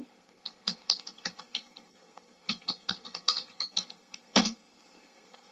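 Computer keyboard typing, faint: two quick runs of keystrokes about a second apart as a first name and then a surname are entered into a search form. The last key press, near the end of the second run, is the loudest.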